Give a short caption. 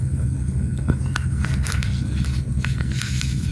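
Baby macaque calling.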